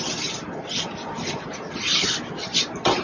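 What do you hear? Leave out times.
Chinese painting brush dragged across paper in short, dry strokes: faint, repeated scratchy rubbing.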